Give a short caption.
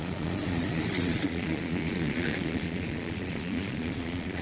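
Manifest freight train of tank cars rolling past close by: a steady rumble of steel wheels on the rails, with scattered sharp clicks as the wheels cross rail joints.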